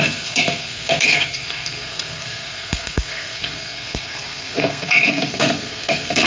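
Garlic cloves and mustard seeds sizzling in hot oil while a metal ladle scrapes and clinks against the metal pot in quick strokes; the stirring thins out to a few taps about one and a half seconds in and picks up again about four and a half seconds in. The garlic is being fried golden for a tempering.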